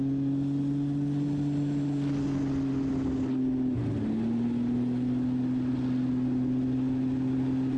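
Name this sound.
snowmobile engine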